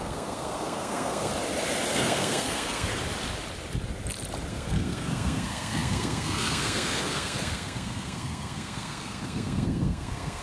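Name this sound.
waves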